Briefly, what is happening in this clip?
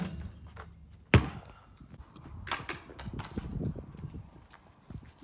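A basketball bouncing hard on a concrete driveway.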